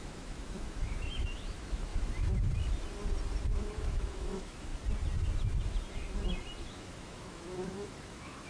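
A fly buzzing around the microphone, its wavering hum coming and going, with a few faint bird chirps and low rumbles about two and a half and five and a half seconds in.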